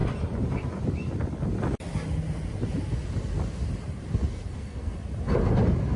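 Rough sea and waves breaking against the hull of a stranded cargo ship, with wind rumbling on the microphone. The sound drops out for an instant about one and a half seconds in. The rush of water surges louder near the end.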